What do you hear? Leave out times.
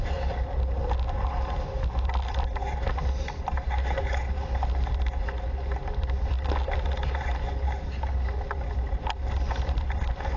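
Steady rumble of wind buffeting the microphone and tyres rolling over a dirt forest trail during a fast bicycle ride, with scattered clicks and rattles from the bumpy ground.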